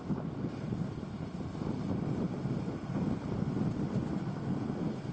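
Deutz-Fahr Agrotron 7250 TTV Warrior tractor's six-cylinder diesel engine running steadily under load as it pulls a four-furrow mounted plough through the soil.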